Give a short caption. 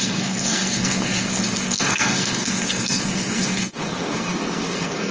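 Water running from a sink faucet over a newborn's head and splashing into the basin.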